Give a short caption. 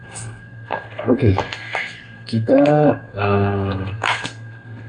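Sharp, irregular plastic clicks and snaps as the clear lens cover and clips of a Toyota Fortuner instrument cluster are handled.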